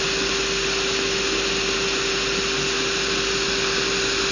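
Steady hum with one unchanging mid-pitched tone over an even hiss.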